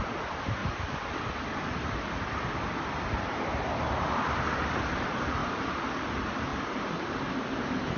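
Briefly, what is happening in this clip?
Rain-swollen muddy river rushing steadily.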